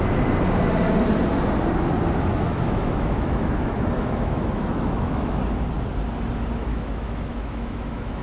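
Steady low rumble of passing motor traffic on a city street, slowly fading.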